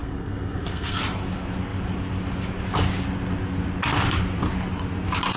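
A mesh screen door being handled and pulled shut: a click about two and a half seconds in, a rattle a second later, and a quick cluster of clicks and rattles near the end as it is latched.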